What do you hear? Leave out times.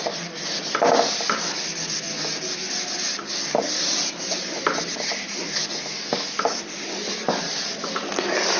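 A hand-held duster wiped over a whiteboard to erase it. It makes an irregular scratchy rubbing, with a few louder strokes along the way.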